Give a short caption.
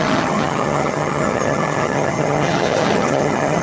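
Heavy truck engine running with a steady rumble as the loaded truck and trailer pull away.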